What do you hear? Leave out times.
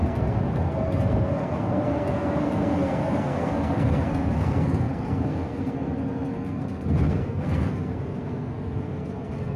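Interior running noise of a SOR NS 12 city bus on the move.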